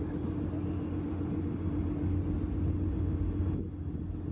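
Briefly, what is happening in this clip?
Nissan GT-R twin-turbo V6 engines idling at close range: a steady, loud low exhaust drone whose pitch shifts slightly now and then.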